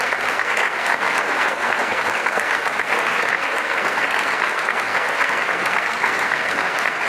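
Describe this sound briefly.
A large audience applauding.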